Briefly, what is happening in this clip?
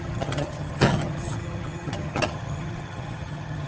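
Takeuchi TB135 mini excavator's diesel engine running steadily under work.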